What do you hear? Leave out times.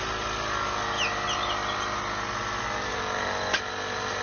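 AstroAI portable tire-inflator air compressor running steadily, pumping air through its nozzle into a rubber golf grip to balloon it open while the grip slides onto the shaft.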